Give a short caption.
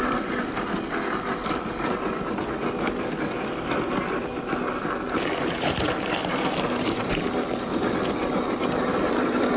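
Small electric motor and gearbox of a 1/12-scale RC off-road truck running with a faint steady whine, the tyres crunching over rough ground in many small clicks.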